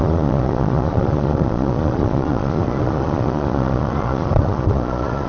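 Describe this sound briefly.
Aerial fireworks shells bursting at a distance: scattered booms.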